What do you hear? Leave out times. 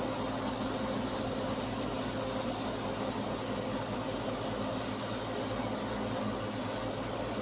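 An engine running at a steady idle, a continuous even drone that doesn't change.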